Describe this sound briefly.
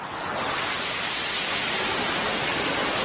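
Jet fighter's engines running at full power during a catapult launch off an aircraft carrier's deck. Over a faint high whine.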